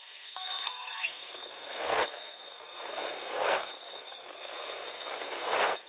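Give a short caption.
Handheld electric router running on a flattening sled, cutting across a wooden slab: a steady high motor whine whose pitch sags briefly a few times.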